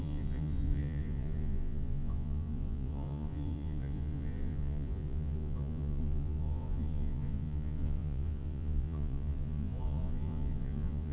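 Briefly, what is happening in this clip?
Steady low rumble of a Mercedes-Benz car's cabin while it drives slowly through traffic: road and engine noise heard from inside.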